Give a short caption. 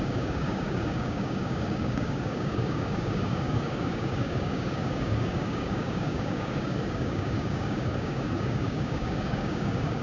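A fast, rocky river rushing over stones, a steady, even noise.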